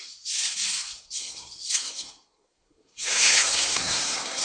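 A plastic bag crinkling as it is handled: three short rustles, then a longer, louder crinkle starting about three seconds in.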